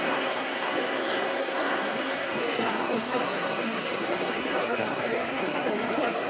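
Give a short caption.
Wood lathes running while turners cut spinning wood with hand gouges, over a steady background of voices.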